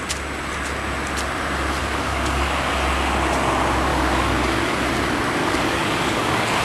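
Vintage Wrocław Standard-type tram rolling toward the listener on its rails, growing steadily louder as it nears, over a low steady hum.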